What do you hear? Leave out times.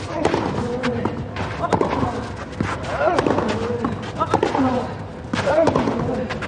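Tennis rally on a clay court.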